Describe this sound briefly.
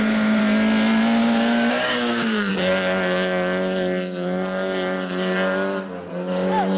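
Rally car engines at high revs on a special stage: a loud, held engine note that steps up and down in pitch several times as cars come through.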